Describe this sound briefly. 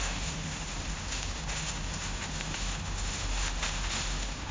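Bubble wrap crinkling and crackling under fingers as a twine-tied parcel is unwrapped, a dense run of small crackles and clicks.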